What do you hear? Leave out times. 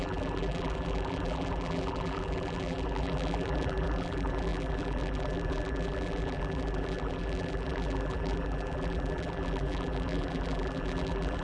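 Airbus H125 helicopter in cruise flight, heard from inside the cabin: the steady low rumble of the main rotor and its single Arriel turboshaft engine, with a thin steady whine above it.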